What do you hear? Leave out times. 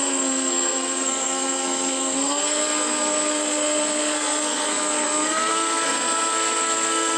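Makita 18-volt brushless cordless leaf blower switching on abruptly and running with a high motor whine and rushing air. Its pitch steps up in several stages as it is sped up, and it grows louder.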